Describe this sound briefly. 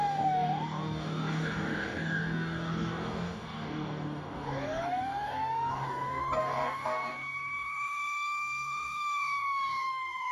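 A fire truck's diesel engine runs as it pulls away.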